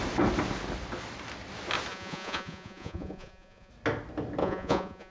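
A panelled interior door being handled: rustling and soft thumps, then several sharp knocks and clicks from about three and a half seconds in.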